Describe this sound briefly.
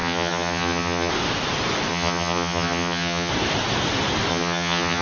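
Steady rush of fast-flowing river water near a waterfall, the Folly River running high after hurricane rain.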